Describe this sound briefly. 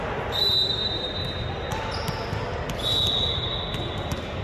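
Sounds of a volleyball game in a gym hall: a steady murmur of voices with sharp ball hits and thumps.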